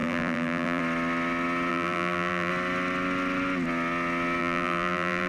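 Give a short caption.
The 2012 Triumph Street Triple R's 675 cc inline-three engine is ridden hard and heard from on board the bike, with wind rush over the microphone.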